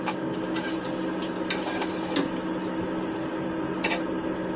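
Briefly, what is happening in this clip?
Noodles sizzling in a frying pan on a gas hob.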